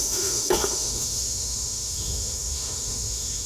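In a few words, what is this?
plastic fastener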